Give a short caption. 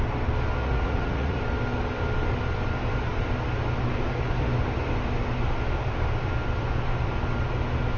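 Seibu 2000 series electric train running at speed, heard inside the car: a steady loud rumble of wheels and running gear with a few steady electrical hum tones from the traction equipment.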